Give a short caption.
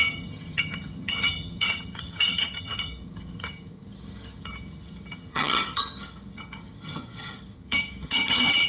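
Irregular light metallic clinks and clatter of the tube bender's aluminium shackle and bolt being handled and fitted together.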